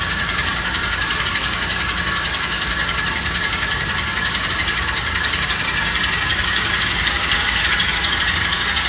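Simulated diesel locomotive engine sound, a steady running rumble with fixed whining tones above it, accompanying a model train as it runs.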